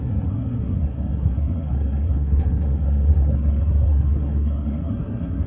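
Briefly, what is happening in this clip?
Steady running noise inside a Sanyo Shinkansen bullet train car at speed: a low rumble with a faint whine over it.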